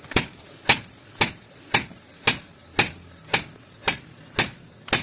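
Hammer blows on a red-hot leaf-spring steel cleaver blank resting on an anvil, in an even rhythm of about two strikes a second. Each strike gives a sharp metallic clang with a high ring.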